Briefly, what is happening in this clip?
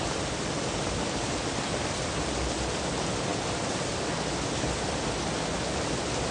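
Heavy rain pouring down on a wet street, a steady even hiss.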